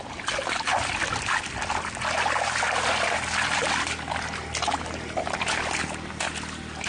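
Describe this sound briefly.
Hands sloshing and squelching through shallow muddy water, groping in the mud for fish, with irregular splashes.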